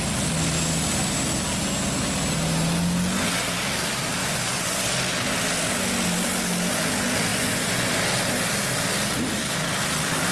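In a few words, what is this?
tractor engine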